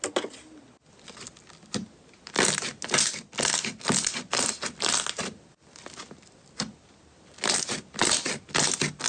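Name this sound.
slime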